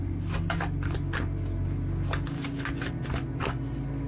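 A deck of tarot cards being hand-shuffled: irregular soft clicks and slaps of the cards, a few each second, as they are cut and pushed through one another.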